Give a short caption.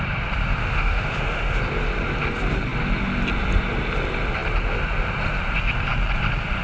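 Steady outdoor ambience: a constant low rumble under a faint hiss, with no distinct events.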